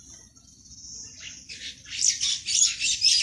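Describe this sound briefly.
Birds chirping.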